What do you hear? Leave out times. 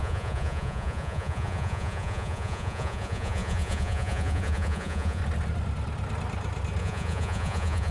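Heavy construction-machinery engine running steadily with a deep rumble that swells and eases, and a faint wavering whine now and then.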